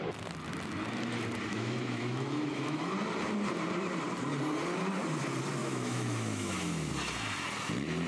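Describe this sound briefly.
Mitsubishi Lancer Evo VI rally car's turbocharged four-cylinder engine revving hard, its pitch climbing and dropping again and again as it accelerates through the gears and lifts off.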